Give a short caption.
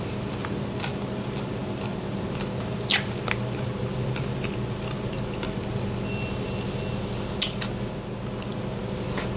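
Close-up eating sounds: chewing salad, with scattered sharp clicks from a plastic fork against a foam plate.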